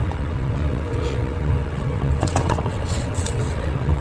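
A few light clicks and taps, bunched together past the middle, as a small canvas is handled and turned by gloved hands, over a steady low hum.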